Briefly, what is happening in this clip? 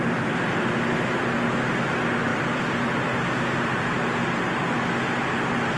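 Soya chunks production machinery running: the extruder and conveyor motors make a steady loud mechanical noise with a low hum.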